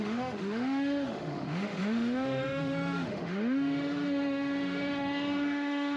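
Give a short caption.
Mountain snowmobile engine revving up and down over and over as the throttle is worked through deep powder among trees, with a few longer stretches held at steady revs.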